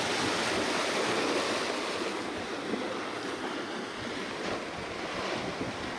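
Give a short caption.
Small waves washing and breaking over a rock shelf.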